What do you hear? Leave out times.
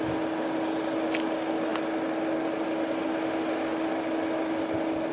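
Level crossing warning alarm sounding one steady, unbroken tone while the barriers are down, warning that a train is approaching.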